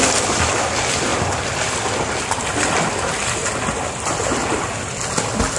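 A swimmer's arm strokes and kicks splashing through pool water, a steady run of choppy splashes.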